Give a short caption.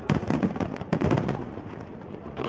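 Aerial fireworks going off in a rapid, irregular string of bangs and crackles.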